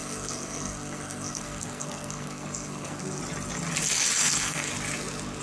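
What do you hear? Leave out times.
Chebureki frying in hot oil in a frying pan.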